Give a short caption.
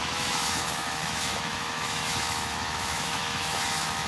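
Backpack two-stroke brush cutter engine running steadily at high revs while cutting grass.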